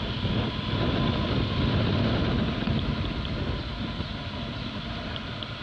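Motorcycle riding at low speed, its engine and the wind over the microphone making a low rumble that swells about a second in and eases off after about three seconds.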